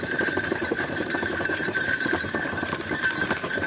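Horse-drawn tanga rolling along a dirt track: a steady rattle and knocking from the wooden cart and harness, with the horse's hooves clip-clopping. A thin, steady high-pitched whine runs underneath.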